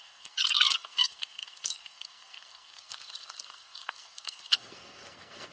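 Fret eraser rubbed across the frets of a Fender Telecaster: short scratchy, squeaky strokes, the loudest about half a second in, then light clicks and taps, as grime is scrubbed off the frets.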